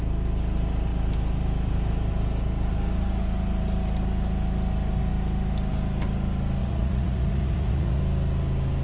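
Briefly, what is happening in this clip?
Steady machine hum from a Festo robot assembly station with a Mitsubishi RV-2AJ arm running its program, with a few short sharp clicks scattered through.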